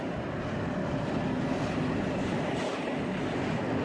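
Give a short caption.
Freight train of tank wagons rolling close past behind a Czech class 742 diesel locomotive.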